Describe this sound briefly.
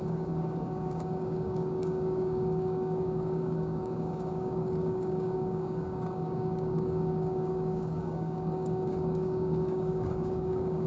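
Steady drone of an Airbus A321's CFM56 jet engines heard from inside the passenger cabin, with a few constant humming tones that hold their pitch.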